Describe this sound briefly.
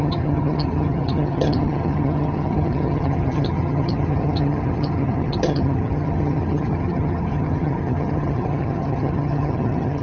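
Steady running noise of a vehicle driving along a highway: a low engine hum and road noise, with light ticks and rattles throughout.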